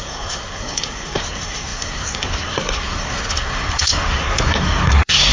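Kitchen knife peeling pumpkin rind over a plastic basin: faint scraping and small clicks, with one sharper click about four seconds in. Near the end, water splashing in a plastic basin as pumpkin pieces are washed by hand.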